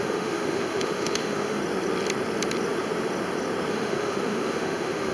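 Honeybees buzzing steadily around an opened hive, with a few light clicks between about a half and two and a half seconds in.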